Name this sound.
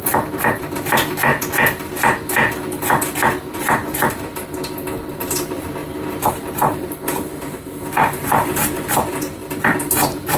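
knife chopping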